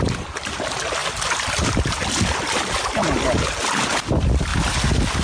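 Water splashing irregularly as a hooked tiger shark thrashes at the surface against the side of a boat, with wind buffeting the microphone.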